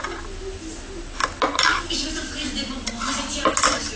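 Metal teaspoon stirring hot chocolate in a cup, clinking sharply against the cup's side in two short runs: a few clinks about one and a half seconds in and a couple more near the end.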